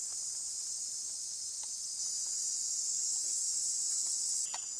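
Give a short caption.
Loud, steady high-pitched insect chorus droning in the forest.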